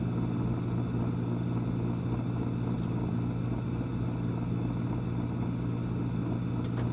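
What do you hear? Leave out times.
Air-conditioning equipment running: a loud, steady motor hum with a strong low tone and overtones.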